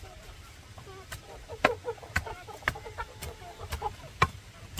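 Chickens clucking, with a series of sharp knocks about two a second starting a little over a second in.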